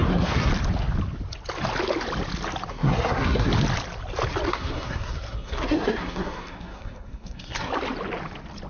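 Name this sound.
canoe paddle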